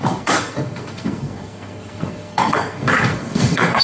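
Table tennis rally: the ball clicking off the bats and bouncing on the table, one sharp click about half a second in, then a quick run of clicks from about two and a half seconds in.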